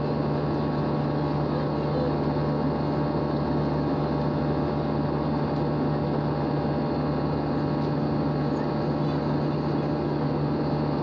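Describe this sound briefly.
Steady drone of a jet airliner in cruise flight heard inside the cabin: turbofan engine and airflow noise with a low steady hum and a few fainter steady tones over it.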